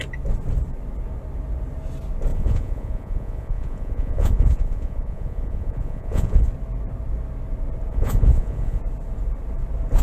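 Car cabin road noise with a short thump-and-rattle about every two seconds as the tyres cross rumble strips laid 15 to 20 metres apart across the concrete road.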